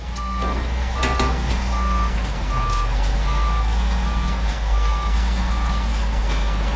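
Reversing alarm of a large truck beeping at an even pace, about one and a half beeps a second, over a loud, deep engine rumble. The beeps stop shortly before the end and the rumble cuts off suddenly.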